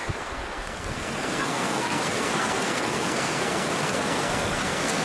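Shallow brook running over rocks, a steady rushing babble that grows a little louder over the first two seconds and then holds.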